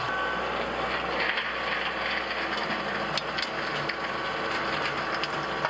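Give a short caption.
Kubota L3901 compact tractor's three-cylinder diesel running under load while its PTO-driven 6-foot rotary tiller churns rough, cloddy soil, with frequent clicks and knocks from clods and stones hitting the tines.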